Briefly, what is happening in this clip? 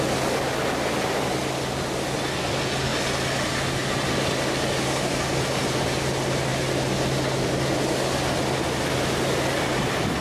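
Surf washing onto a shingle beach with wind buffeting the microphone, over a steady low drone from a dredger pumping shingle ashore through its spray jet.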